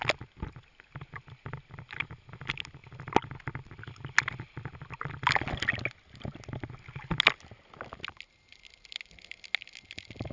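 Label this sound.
water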